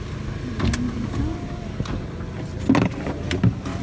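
Car engine and road rumble heard from inside a car in slow traffic, with a sharp knock about three seconds in and a few quieter clicks after it.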